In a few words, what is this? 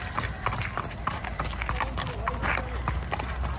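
horse hooves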